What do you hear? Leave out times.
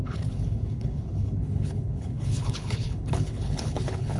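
Paper banknotes rustling and crinkling as a stack of US bills is handled, added to and squared up in the hands.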